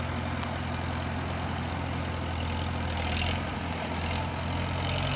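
1941 Farmall H tractor's four-cylinder gasoline engine running steadily at idle, in good running order with great compression.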